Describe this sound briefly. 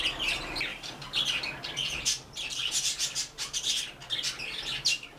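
Budgerigars chattering: rapid short chirps and squawks run together in a continuous warble.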